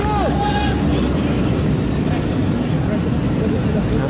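Steady outdoor background noise on a soccer field, with faint distant voices calling out during the first second.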